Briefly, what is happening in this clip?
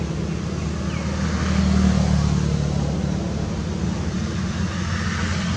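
Motor vehicle traffic: a low engine rumble that swells and fades several times as vehicles pass.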